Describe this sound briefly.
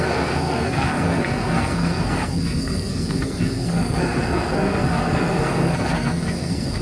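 Steady hiss of a handheld gas torch flame heating an aluminum joint, with the aluminum brazing rod held in the flame to preheat it before brazing.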